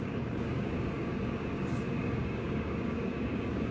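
Steady rumbling noise from a gas range, its burner lit under a steel pot of water at a rolling boil.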